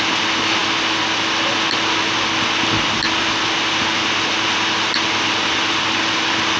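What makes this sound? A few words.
computer mouse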